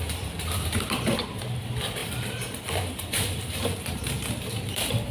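Light, irregular taps and rustles as kittens bat at and bite a tangle of cables and a feather-toy stick on a tiled floor, over a low steady hum.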